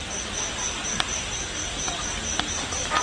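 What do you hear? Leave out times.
An insect, likely a cricket, chirping steadily.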